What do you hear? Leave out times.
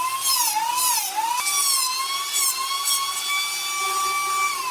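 A small high-speed electric power tool whining, its pitch dipping again and again as it is pressed into the work.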